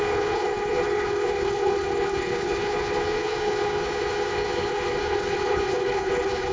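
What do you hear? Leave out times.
Quadcopter's electric motors and propellers whining in flight.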